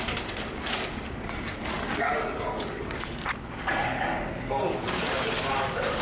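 Indistinct, low voices, with a couple of sharp clicks or knocks about a second in and again past the middle.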